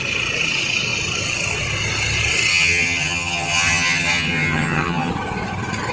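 Street traffic: a motor vehicle running past, its engine noise growing louder through the middle and easing off again.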